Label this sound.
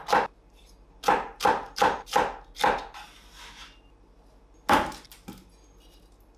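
knife chopping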